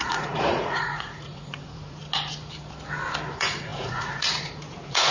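Hard plastic cover of a Nokia Lumia phone being pressed onto the handset, snapping into place in four sharp clicks spread over about three seconds, the last the loudest.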